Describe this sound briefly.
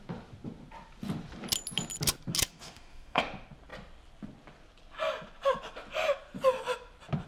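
A woman gasping and panting in shock.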